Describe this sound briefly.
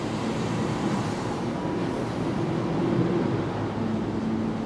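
Steady rumble of vehicle traffic.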